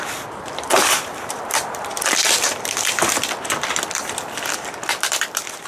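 Scissors cutting open a taped cardboard box: a series of sharp snips and crunches of blade through packing tape and cardboard, with a longer tearing rasp around two and a half seconds and a few lighter clicks near the end.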